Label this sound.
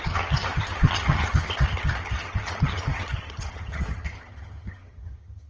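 applause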